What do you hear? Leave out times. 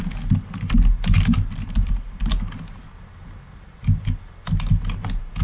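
Typing on a computer keyboard: uneven runs of key clicks with a couple of short pauses.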